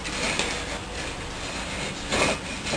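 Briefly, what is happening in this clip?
A split half of a bamboo culm being handled on a wooden workbench.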